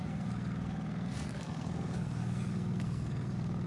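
Boat motor idling with a steady low hum.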